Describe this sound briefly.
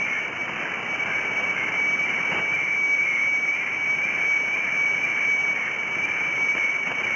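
Shortwave weather-fax (radiofax) signal from Bangkok station HSW64 on 7395 kHz, heard through a receiver: a strong, steady high tone with scratchy chatter beneath it, under hiss and static. This is a fax chart being transmitted.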